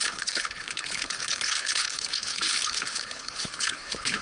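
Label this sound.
cooler ice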